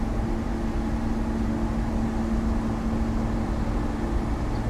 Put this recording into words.
space inside abandoned hangar. constant drone is from the near factory